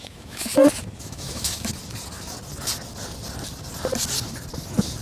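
1500-grit wet sandpaper on a sanding block rubbing over a plastic headlight lens, scratchy strokes about once a second. A brief voice sound about a second in is the loudest moment.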